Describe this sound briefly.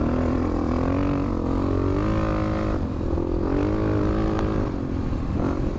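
Off-road motorcycle engine running under changing throttle, its pitch rising and falling repeatedly as it revs up and eases off, with a few knocks and clatter along the way.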